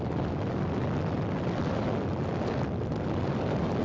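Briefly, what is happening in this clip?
Steady wind buffeting the microphone of a fast-moving camera, with a continuous low rumble underneath.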